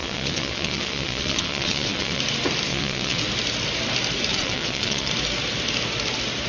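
N-gauge model train of 24-series sleeper coaches rolling along the track: a steady, fine rattling hiss of the small wheels on the rails, with one click about two and a half seconds in.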